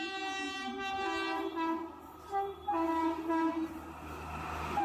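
Electric locomotive's horn sounding in several blasts as an express train approaches: a long blast of about two seconds with its pitch stepping down partway, a short toot, a blast of about a second, then a brief one near the end. Under the later blasts the low rumble of the oncoming train grows louder.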